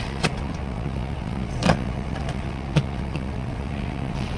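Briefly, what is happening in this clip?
2015 Ford F-150's 3.5-litre V6 idling steadily, heard from inside the cab.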